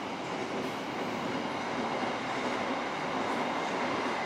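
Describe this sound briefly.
Diesel locomotive's air horn sounding a chord in two long blasts.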